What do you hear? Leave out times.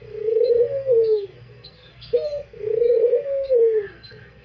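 A dove cooing.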